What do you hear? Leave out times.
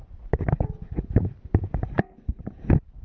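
Handling noise from a body-worn camera: clothing and fabric rubbing and knocking against the microphone, heard as irregular clicks and knocks over a low rumble, starting suddenly.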